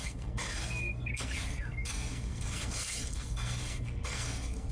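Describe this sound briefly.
Miniature metal shovel scraping furrows through fine sand, heard as a few short hissing scrapes over a steady low hum.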